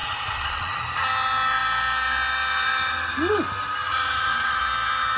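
HO-scale diesel locomotive's DCC sound decoder playing its horn through the model's small speaker, one long steady chord held from about a second in, after a rushing diesel-engine sound. A short rising-and-falling chirp is heard about three seconds in.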